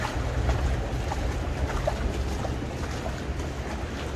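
Fast-flowing floodwater rushing steadily along a street, with a few short splashes through it.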